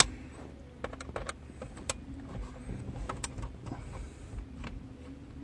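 Irregular light clicks and taps of hands handling a plastic heater control panel assembly and its small screws.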